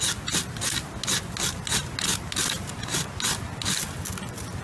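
A knife blade scraping in quick, even strokes, about three a second, over birch-bark tinder while a fire is being lit; the strokes stop about four seconds in.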